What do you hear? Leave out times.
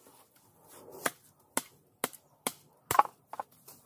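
Machete chopping a wooden pole: about fourteen sharp, separate strikes at uneven intervals.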